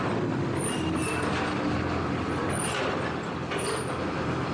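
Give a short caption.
Truck engine running steadily under way, with road noise.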